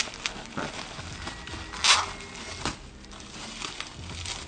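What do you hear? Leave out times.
Bubble wrap crinkling and rustling as it is pulled off a package by hand.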